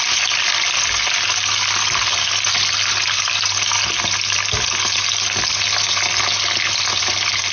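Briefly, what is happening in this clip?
Hot oil sizzling around sun-dried mackerel deep-frying in a wok.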